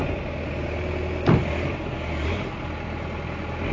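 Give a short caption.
Bobcat E50 mini excavator's diesel engine running steadily.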